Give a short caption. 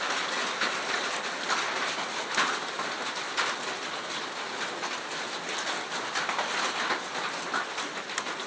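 Hailstorm.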